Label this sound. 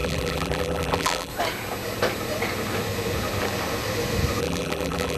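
softball catch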